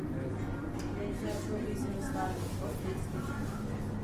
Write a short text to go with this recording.
Saturday afternoon in the supermarket